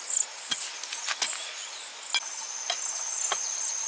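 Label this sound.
chopping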